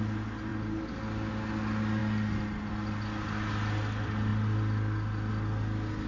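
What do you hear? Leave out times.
Husqvarna YTH21K42 riding lawn mower running steadily while mowing.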